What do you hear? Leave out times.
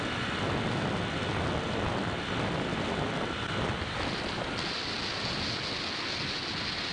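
Steady wind rush over the microphone while riding a Royal Enfield Continental GT650 flat out at high speed, around 140 km/h. Its 648 cc parallel-twin engine runs at high revs under the wind noise.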